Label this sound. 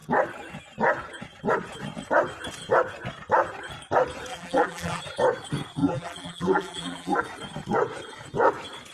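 dog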